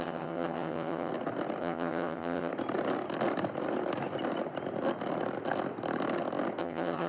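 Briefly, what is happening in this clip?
A fireworks display: a continuous dense crackling, with many sharp bangs from shells and crackling fountains going off one over another.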